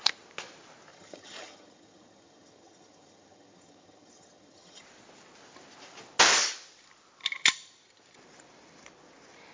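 A hand-held compression tester's gauge vents its held pressure in one short, loud hiss of air, resetting the needle after the reading. About a second later come two or three sharp clicks as the gauge and hose fitting are handled.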